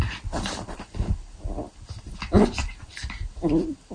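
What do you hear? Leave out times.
Papillon puppies play-fighting: growling.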